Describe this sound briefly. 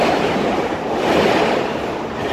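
Subway train running on the rails, heard from inside the car.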